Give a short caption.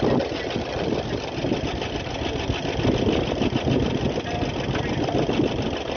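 Allis-Chalmers farm tractor engine running steadily at low throttle, with a fast, even firing beat.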